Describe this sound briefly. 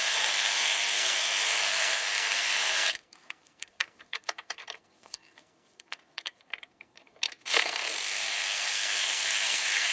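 Power tool with a socket on an extension spinning out the intake manifold's 8 mm mounting bolts.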